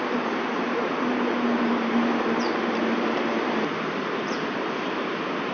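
Steady rumble of distant city traffic, with a low hum that stops about three and a half seconds in. Three faint, short, falling high chirps from a bird come through on top.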